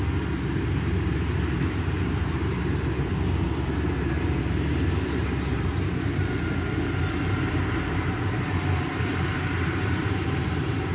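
Kubota DC70 combine harvester running under load as it cuts and threshes rice: a steady diesel engine drone with the noise of the cutting and threshing gear.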